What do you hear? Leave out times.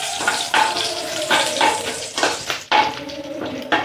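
Whole spices (bay leaves, cloves, cinnamon, cardamom) sizzling in hot ghee in a kadai, stirred with a metal spatula that scrapes and clicks against the pan many times at an uneven pace.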